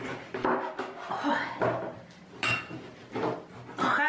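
A kitchen knife cutting through an orange and knocking down onto a cutting board: several sharp taps, the loudest a little over half a second in.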